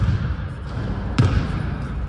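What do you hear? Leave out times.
A basketball bouncing on a hardwood gym floor.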